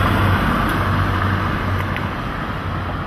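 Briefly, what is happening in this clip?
Street traffic: a steady hum of road noise from passing cars.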